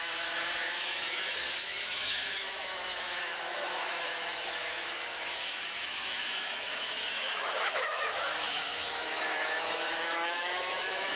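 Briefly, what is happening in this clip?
Two-stroke Parilla racing kart engines, several at once, their notes rising and falling in pitch as the karts accelerate and brake through the corners.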